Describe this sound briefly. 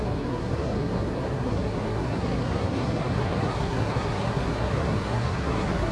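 Big ocean waves breaking and rushing whitewater, with wind noise on the microphone. The wash shifts abruptly in level a few times.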